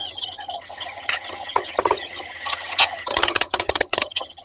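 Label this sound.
impact wrench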